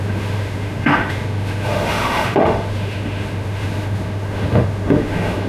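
A gift box being handled while its ribbon is untied: ribbon rustling and three sharp knocks, about half a second in, the loudest about two seconds in, and a smaller one near the end.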